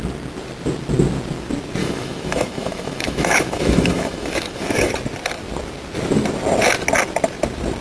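Scuffing, rustling and scattered sharp clicks of a player moving through a dark room in gear, with two louder clusters of sharp cracks about three and six and a half seconds in.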